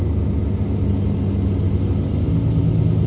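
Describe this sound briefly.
Mercedes-Benz Citaro O530 city bus diesel engine running with a steady low drone.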